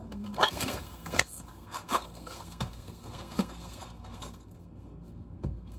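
Groceries being handled and set down: a burst of plastic rustling about half a second in, then several light knocks of packages and jars placed on a hard surface.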